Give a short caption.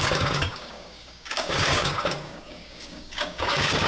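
Predator 212 single-cylinder engine with a Go Power Sports performance kit being pull-started.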